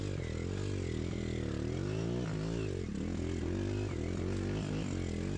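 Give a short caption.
Enduro motorcycle engine running under load on a trail, its pitch wavering up and down with the throttle.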